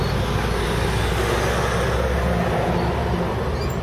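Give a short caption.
Amtrak Pacific Surfliner pulling into a station behind an F59PHI diesel locomotive.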